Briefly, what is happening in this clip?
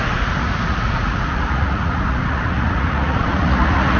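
Steady outdoor background noise: a low rumble of distant road traffic.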